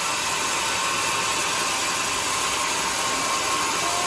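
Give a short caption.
A large sawmill band saw running steadily, a continuous even mechanical noise with a faint steady whine.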